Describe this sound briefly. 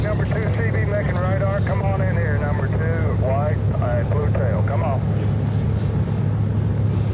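A steady, unchanging engine drone throughout.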